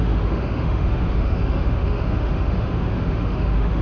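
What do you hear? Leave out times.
Several Sikorsky UH-60 Black Hawk helicopters flying past, a steady rumble of rotors and turbine engines.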